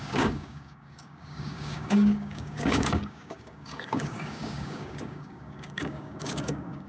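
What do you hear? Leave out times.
A 12-volt battery being handled and set into a generator's sheet-metal battery compartment: scattered knocks, scrapes and clunks of the battery case against the metal housing.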